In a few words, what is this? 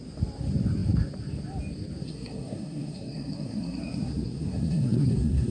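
ambient noise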